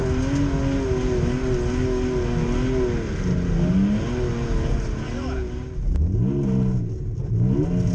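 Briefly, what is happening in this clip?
Drift car's engine heard from inside the cabin, revving up and easing off over and over, its pitch rising and falling.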